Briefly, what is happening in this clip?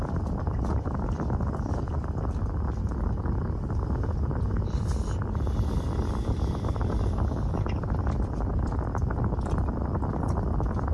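Steady low rumble inside a car cabin.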